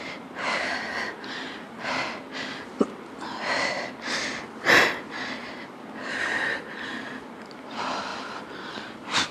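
A woman breathing hard from exertion during bench tricep dips, in quick, uneven breaths about once a second, the loudest breath about halfway through.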